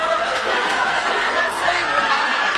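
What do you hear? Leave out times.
Many people laughing together, sustained and steady: audience laughter.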